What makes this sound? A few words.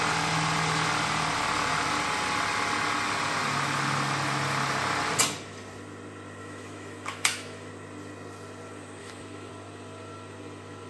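overlock machine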